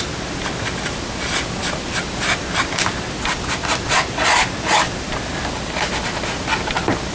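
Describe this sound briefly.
Foam brush dabbing and rubbing paint into the creases of a hardback book cover: faint, irregular scratchy strokes.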